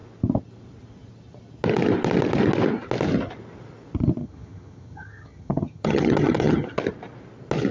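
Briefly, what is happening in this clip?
Fireworks display.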